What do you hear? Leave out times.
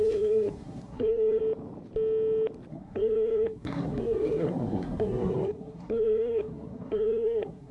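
Telephone busy tone heard through a mobile phone.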